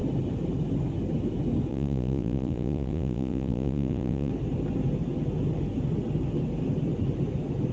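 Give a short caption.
Steady low rumble of a jet airliner in flight, heard inside the passenger cabin: engine and airflow noise, even throughout with no change.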